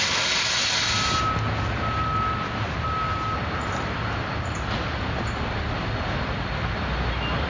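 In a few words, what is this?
steam locomotive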